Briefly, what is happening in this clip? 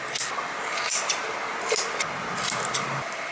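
Stainless-steel kitchen shears snipping through raw chicken thigh.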